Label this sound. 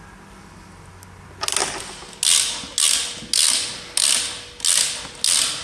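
ratchet wrench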